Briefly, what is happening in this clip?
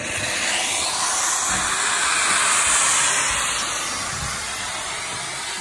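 Kärcher SV7 steam vacuum cleaner working a window with its window nozzle: a steady hiss of steam and suction.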